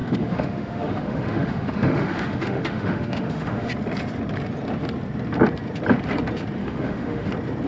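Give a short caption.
Car cabin noise while driving over a rough dirt and sand track: a steady rumble of tyres and engine with occasional knocks and thuds as the car goes over bumps.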